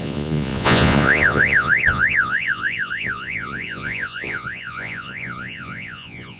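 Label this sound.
explosion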